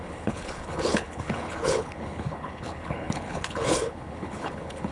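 A person chewing a mouthful of rice soaked in hashed-beef sauce, with soft wet mouth smacks and a few short sharp clicks about once a second.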